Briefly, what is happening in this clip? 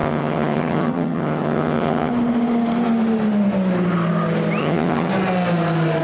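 Endurance racing car engines at race pace, braking and downshifting several times: the engine pitch falls in steps, gear by gear, between stretches of hard acceleration.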